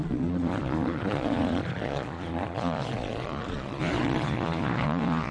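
Motocross bike engines revving hard at race pace, their pitch rising and falling again and again as the throttle opens and shuts.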